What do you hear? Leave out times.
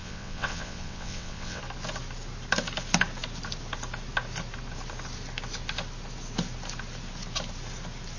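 Fingers pressing and working Play-Doh into a plastic toy mold, with scattered light clicks and taps of fingernails and plastic.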